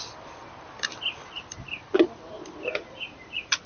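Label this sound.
hose nozzle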